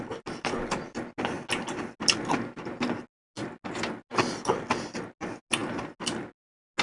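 Close-miked eating sounds: slurping malatang broth from a spoon and chewing, in a string of short irregular sounds with brief gaps between them.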